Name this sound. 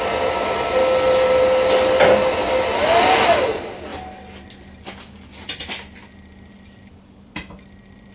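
hammer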